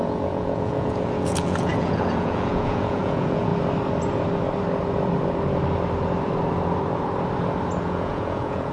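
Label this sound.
siren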